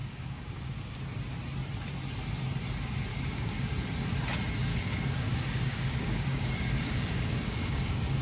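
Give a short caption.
Steady low machinery drone, with a few light metallic clinks from a wrench and the oxygen bottle's fittings being handled.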